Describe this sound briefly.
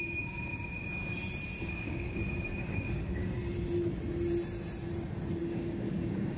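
Freight train cars rolling past on steel rails with a steady rumble, and wheels squealing.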